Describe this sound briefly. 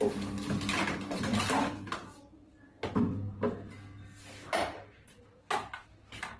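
Assorted objects in a heap being handled and shifted by hand: irregular knocks, clatters and rattles.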